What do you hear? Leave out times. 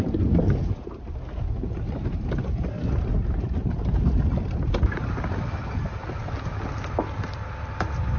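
Heard from inside the cab, a Ford Super Duty pickup on 37-inch tyres crawls down a rocky trail. A low rumble of engine and tyres is broken by knocks and jolts from the rough ground.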